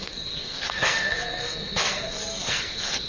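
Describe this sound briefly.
A steady, high-pitched insect drone, with short scratchy swishes of a paintbrush being stroked over a clay sculpture and a few faint bird whistles.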